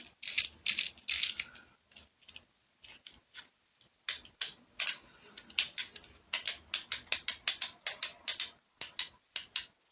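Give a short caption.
Sharp plastic clicks and taps from a wind-up walking chicken toy's plastic shell and clockwork mechanism being handled: a few scattered clusters.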